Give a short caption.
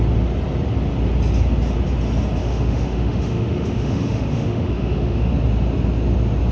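Seibu 30000 series electric train running, heard from the driver's cab: a steady low rumble of wheels on rail.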